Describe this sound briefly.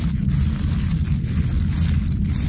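A steady low rumble, with a few faint soft rustles as plastic-gloved hands handle dissected cow-eye tissue on a cutting board.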